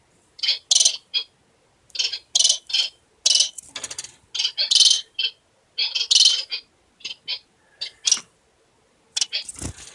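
Society finch giving short, high chirping calls in quick clusters of two to four, with brief pauses between the clusters.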